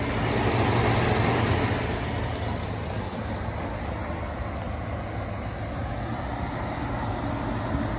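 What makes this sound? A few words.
truck engine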